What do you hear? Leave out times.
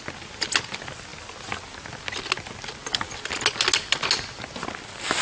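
Light rain pattering steadily.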